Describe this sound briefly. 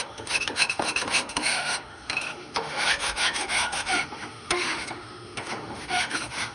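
A hand scraper scraping loose rust off the rusted steel cooking top of a 36-inch Blackstone griddle in repeated strokes.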